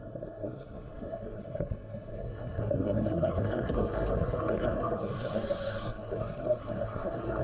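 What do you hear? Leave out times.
Underwater sound of scuba divers breathing through their regulators: a constant bubbling rumble.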